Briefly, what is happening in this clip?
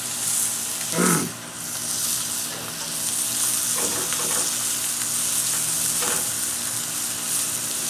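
T-bone steak sizzling steadily on a hot ridged cast iron griddle pan, its freshly flipped side searing. A few short downward-gliding sounds cut through the sizzle.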